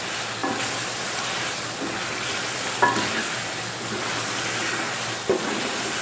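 Chicken in a spiced tomato masala sizzling in hot oil in a metal pot while being stirred and fried down with a spatula, with a few short knocks of the spatula against the pot. This is the bhuna stage, frying the masala until the oil separates.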